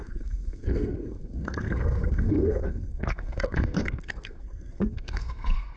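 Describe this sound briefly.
Water gurgling and sloshing around a camera moving underwater and at the surface, with irregular knocks and splashes.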